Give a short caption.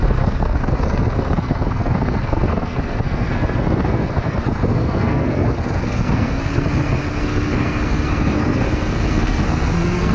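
A Yamaha Phazer snowmobile's two-stroke twin engine runs at speed in a go-kart.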